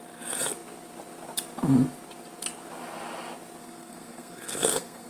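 Close-miked sipping of hot coffee from a mug: two airy slurps, one about half a second in and one near the end, with a short low mouth sound between them.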